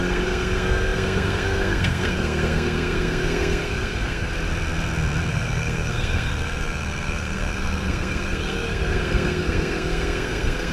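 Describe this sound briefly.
Motorcycle engine running while riding through traffic, its pitch rising and falling several times.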